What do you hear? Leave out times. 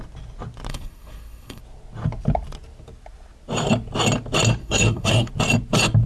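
Hand reassembly of a restored cast-iron meat grinder: the front ring nut is screwed onto the barrel threads, with metal clicking and scraping and the body knocking on the bench. The sound comes in three bursts.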